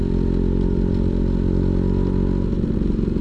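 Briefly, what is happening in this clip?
Vespa PX 150 two-stroke engine through a DRC Victory Racing aftermarket exhaust, under way.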